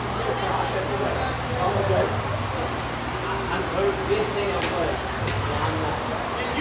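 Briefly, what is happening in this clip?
Golf club striking balls.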